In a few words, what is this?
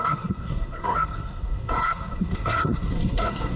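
goose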